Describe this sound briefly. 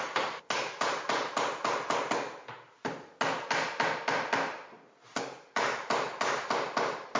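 Hand-sanding wood with a small sanding block: faint, irregular rubbing strokes over the fingers of a slat's box-jointed end.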